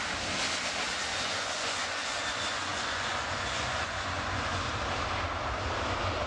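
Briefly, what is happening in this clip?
Jet engines of a Ryanair Boeing 737-800 running steadily as the airliner rolls along the runway and lines up to depart.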